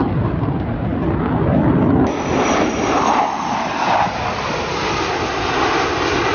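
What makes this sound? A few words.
fighter jet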